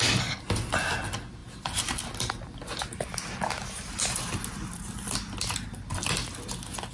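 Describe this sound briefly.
Irregular clicks, scrapes and rustles of hands working a laptop motherboard loose from its chassis and lifting it out.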